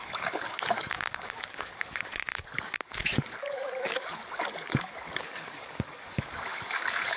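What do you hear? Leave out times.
Siberian husky pawing at the bottom of a shallow stream: irregular splashes and pebbles scraping and clicking under her claws, over the rush of the flowing water.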